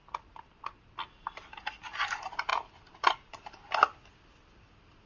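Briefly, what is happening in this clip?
Plastic toy tank being handled: scattered light clicks, taps and scrapes in irregular clusters with short pauses between them.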